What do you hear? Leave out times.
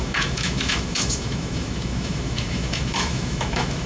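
Scattered light clicks and taps from handling a Blu-ray steelbook case and disc.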